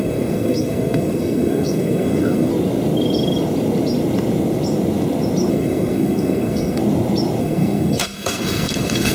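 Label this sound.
crossbow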